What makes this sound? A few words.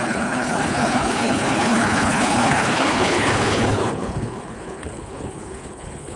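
road vehicle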